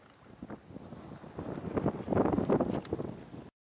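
Wind buffeting the camera's microphone in irregular gusts, building to its loudest about two to three seconds in, then cutting off suddenly near the end.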